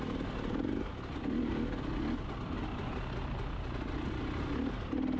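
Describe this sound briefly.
Off-road enduro motorcycle engine under way.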